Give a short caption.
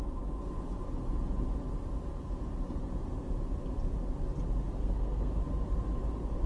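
Steady low road and engine rumble of a moving car, heard from inside the cabin, with a faint steady whine running through it.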